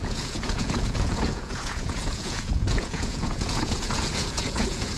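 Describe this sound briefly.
Mountain bike riding noise on a wet, muddy forest trail: wind buffeting the microphone, tyres hissing through mud and water, and scattered clicks and rattles from the bike over roots and rough ground.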